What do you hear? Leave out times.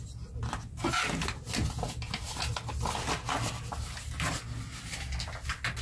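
Foil-paper butter wrapper crinkling and rustling as it is handled and folded.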